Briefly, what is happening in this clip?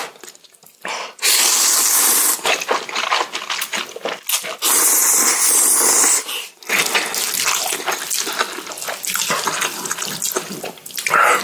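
Person slurping spicy instant ramen noodles off chopsticks.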